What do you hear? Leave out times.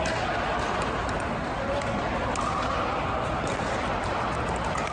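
Pickleball play in a large indoor hall: repeated sharp hits of paddles striking the plastic ball, over a steady wash of indistinct voices from around the hall.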